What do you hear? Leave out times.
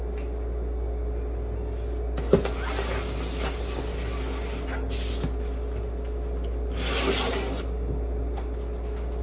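Large cardboard subwoofer box being handled and turned over on a desk.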